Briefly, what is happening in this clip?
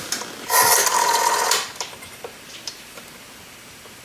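Rotary telephone dial being turned and let go.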